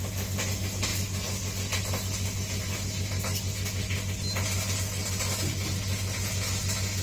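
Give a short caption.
Steady high hiss with many small scattered crackles over a constant low hum.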